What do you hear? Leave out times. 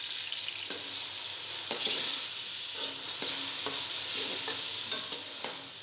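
Raw minced chicken sizzling in hot oil in an aluminium pot while a metal slotted spoon stirs and breaks it up.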